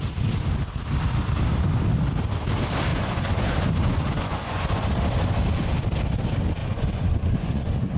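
Jet engines of a landing Boeing 787-9 airliner, swelling to a peak about three seconds in and then fading. Heavy wind buffets the microphone underneath.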